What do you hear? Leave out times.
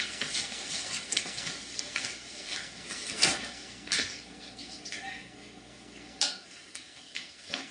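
Gray squirrel chewing dried corn kernels: faint, irregular crunching and clicking, with a few sharper cracks.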